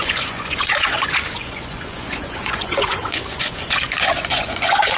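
Shallow water trickling and splashing in small, irregular splashes as a large snake is handled and worked with a cleaver in it. The splashing is sparser in the middle and busier again near the end.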